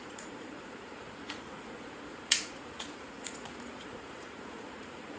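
Plastic clicks and snaps from an old camera's casing as it is handled and pried apart: scattered light clicks, one sharp snap about two seconds in and a quick pair near the end, over a steady low hum.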